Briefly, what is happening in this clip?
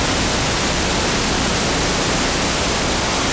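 Loud, steady static hiss, even across the whole range from low to very high, with no other sound standing out of it.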